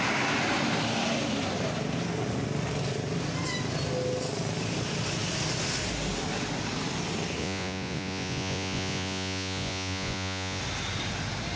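Heavy road traffic passing close: the engines of a bus, a tanker truck and motorbikes with tyre noise, a steady rumble.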